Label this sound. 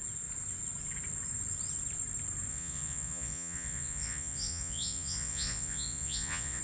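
insects and birds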